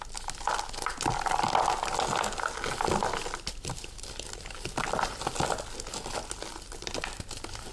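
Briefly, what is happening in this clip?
Reformed gym chalk block crunching and crumbling as it is squeezed and broken apart in bare hands, with crumbs and powder sifting down.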